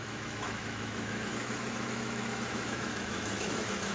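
Steady low hum in the background, even throughout.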